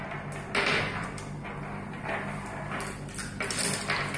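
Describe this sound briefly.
Glass marbles clicking and clinking against one another as hands squeeze them together inside a lump of sticky slime, with soft squelching from the slime. The clicks come irregularly, in clusters.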